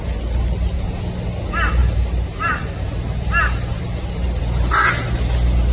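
Four short, arched animal calls, spaced about a second apart, over a steady low rumble.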